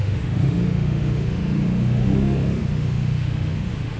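Steady rain hissing, with an engine running close by whose low hum wavers slightly in pitch.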